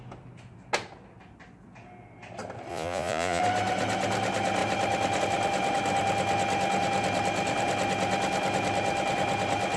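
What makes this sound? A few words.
sewing machine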